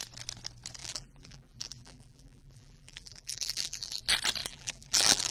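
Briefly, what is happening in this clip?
Foil wrappers of 2020 Topps Stadium Club Chrome baseball card packs being torn open and crinkled by hand, in repeated spells of crackling with sharp clicks. Faint voices can be heard under it.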